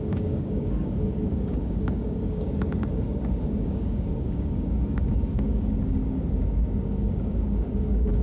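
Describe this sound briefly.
Airbus A320neo's Pratt & Whitney geared turbofan engines heard from inside the cabin, running at low power while the jet taxis: a steady hum of two engine tones over a low rumble.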